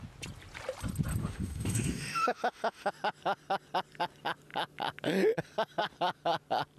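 A man laughing heartily: a long run of quick ha-ha pulses, about four or five a second, starting about two and a half seconds in.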